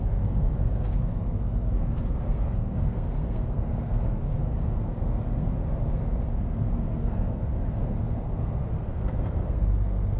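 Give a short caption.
Scania P410 truck's diesel engine running on the road, heard from inside the cab as a steady low rumble. Its low note shifts in steps a few times.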